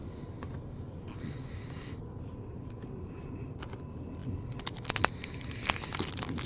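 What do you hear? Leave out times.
Trading-card pack wrapper being torn and crinkled, with cards handled and shuffled.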